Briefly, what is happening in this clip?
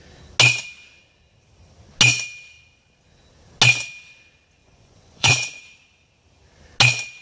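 Sledgehammer blows on a steel driving cap atop a steel greenhouse ground post, driving the post into the ground.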